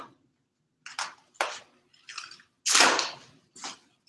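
Large sheet of brown masking paper being pulled off a painting and gathered up: a series of short paper rustles and crackles, the loudest and longest about three seconds in.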